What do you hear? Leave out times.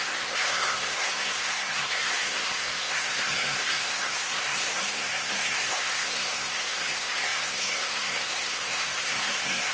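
Steady sizzle of food frying in a pan.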